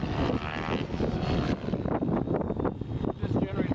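Align T-Rex 700E electric RC helicopter flying: rotor and motor sound, with a high whine in the first second or so, heavily buffeted by wind on the microphone.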